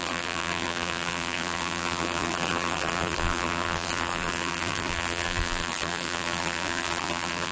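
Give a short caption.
A shallow stream running over rocks, a steady rush.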